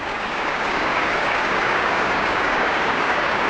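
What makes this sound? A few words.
applause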